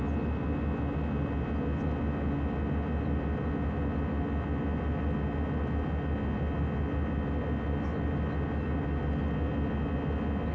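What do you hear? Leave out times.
Cabin noise of an Airbus A320-214 climbing after take-off, heard from a window seat beside the engine: its CFM56-5B turbofans running steadily, a constant drone with several held whining tones over a deep rumble.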